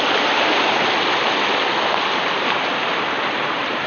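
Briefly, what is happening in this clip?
Shallow river rushing over rocky rapids.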